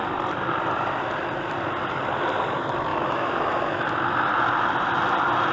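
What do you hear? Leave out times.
Helicopter running close overhead.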